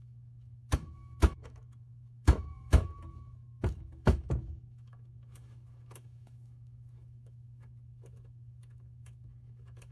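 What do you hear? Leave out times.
Sharp metal clicks and clanks of locking pliers (vise grips) being fitted and clamped onto the steel strands of a heavy-duty coil spring, some with a brief ring.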